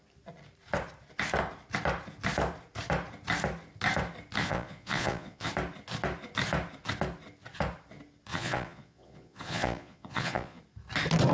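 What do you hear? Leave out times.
Chef's knife chopping an onion on a wooden cutting board.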